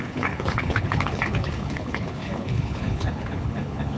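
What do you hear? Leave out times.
Brief scattered applause from a few spectators.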